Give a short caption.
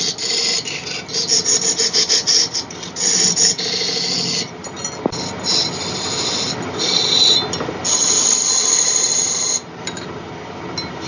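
Wood turning on a lathe: a chisel cutting and scraping the spinning wood, a steady hissing shave broken by a few abrupt short gaps.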